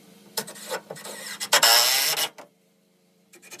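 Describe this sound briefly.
Cordless drill driving screws into 2x4 lumber.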